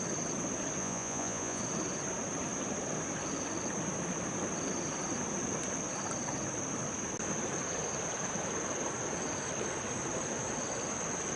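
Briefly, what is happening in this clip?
Outdoor insect chorus.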